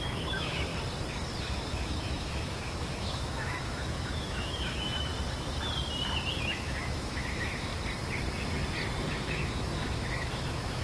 草楠濕地, 桃米里, Puli Township - wetlands
in the wetlands, Bird sounds, Traffic Sound
Zoom H2n MS+XY
Nantou County, Taiwan, 27 March 2016